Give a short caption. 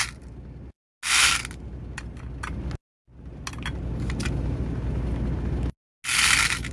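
Green agate stone beads poured from small dishes into a clear bowl, rattling in four short bursts, with a few single clicks of beads in between. The sound breaks off into several abrupt silent gaps.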